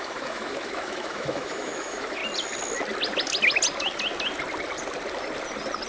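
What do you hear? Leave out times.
A stream running steadily, with small songbirds chirping and trilling over it in scattered phrases, ending in a run of about eight quick repeated notes.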